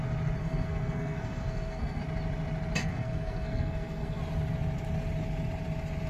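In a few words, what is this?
diesel engine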